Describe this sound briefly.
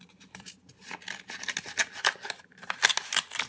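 Small brown kraft-paper seed envelope being peeled open and unfolded by hand.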